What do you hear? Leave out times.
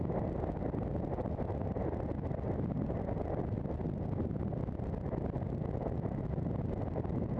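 Wind rushing over the microphone of a camera mounted on a moving rowing bike: a steady low rumble.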